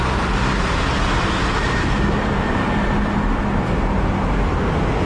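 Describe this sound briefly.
Steady road traffic from cars and buses, with a low engine hum underneath.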